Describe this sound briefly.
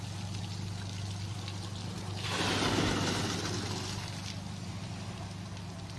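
Water pouring and trickling from the metal buckets of a 1960s kinetic bucket fountain into its basin, over a low steady hum.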